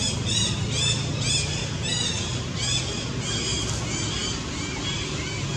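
Baby macaque crying: a run of short, high-pitched arched calls, about two a second, fading out near the end.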